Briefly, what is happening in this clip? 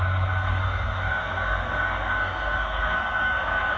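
HO-scale Kato SD70MAC model diesel locomotives running on layout track.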